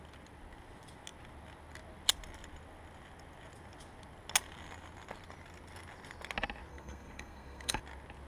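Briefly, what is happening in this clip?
Metal clinks and clacks of via ferrata carabiners and gear against the steel safety cable and iron rungs.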